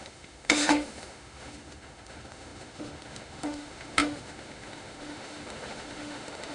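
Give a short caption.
Beef frying and sizzling in curry paste in an aluminium pot, stirred with a metal ladle that scrapes and knocks against the pot at irregular moments.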